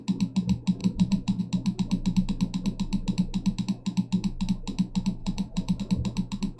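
SteelSeries Sensei gaming mouse button clicked rapidly and evenly over and over, about eight clicks a second. The freshly cleaned switch is being tested after it had been misregistering and double-clicking.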